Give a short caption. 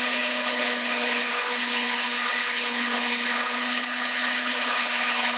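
Skil cordless sander running on plywood with a steady motor whine and a hiss.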